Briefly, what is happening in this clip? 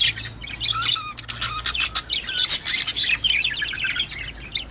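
Budgerigars chattering and warbling, a dense unbroken stream of short chirps and squawks.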